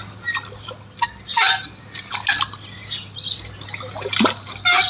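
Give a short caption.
Pool water splashing and dripping in short, irregular splashes as a person steps down a ladder into the pool.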